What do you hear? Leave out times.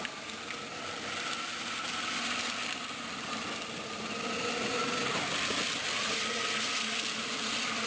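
24-volt Power Wheels ride-on toy Jeep running, its electric drive motors and gearboxes whining with a pitch that wavers, over the hiss of hard plastic wheels rolling on asphalt.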